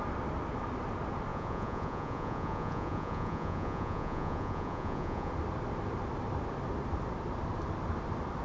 Dekerta, Kraków, Poland - (773 UNI) Transportation étude
Surprisingly well-played étude that happened around 1 am.
Recorded with UNI mics of Tascam DR100 MK3.
województwo małopolskie, Polska, 21 May